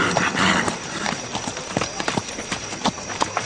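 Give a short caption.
A horse's hooves clip-clopping in scattered, uneven steps.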